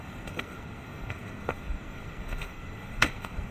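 Shovel digging into stony soil by hand: irregular clicks and scrapes of the blade on earth and stones, the loudest about three seconds in.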